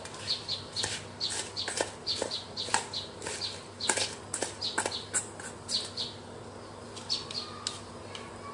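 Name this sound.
chopsticks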